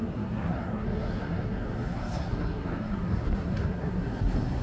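Steady background hum and murmur of a large indoor exhibition hall, with one low thump about four and a half seconds in.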